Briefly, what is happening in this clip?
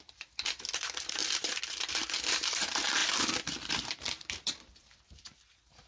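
Cellophane wrapper of a Mosaic football card cello pack being torn open and crinkled by gloved hands.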